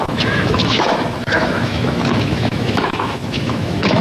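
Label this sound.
tennis rally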